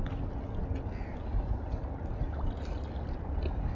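Steady low rumble of sea water moving along the shore, with a couple of faint ticks.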